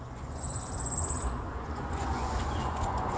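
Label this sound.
insect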